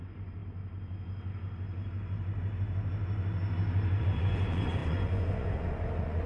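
WDP4 diesel locomotive hauling a passenger train past at close range: a steady low engine drone with rail noise and a thin high whine. It grows louder as the locomotive goes by about three and a half seconds in, then the coaches roll past.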